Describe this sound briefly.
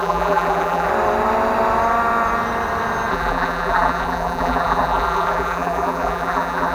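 MJX Bugs 3 Pro quadcopter's motors and propellers whining, with several tones that drift up and down as the throttle changes.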